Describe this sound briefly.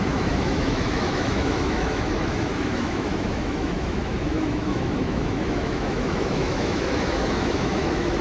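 Times Square Shuttle subway train (R62A cars) pulling into the station and rolling along the platform to a stop: a steady rumble of wheels on rails.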